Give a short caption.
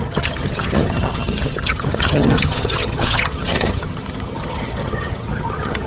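Close-miked chewing with wet lip smacks and clicks of a person eating rice, along with fingers squishing and mixing rice and saag on a steel plate.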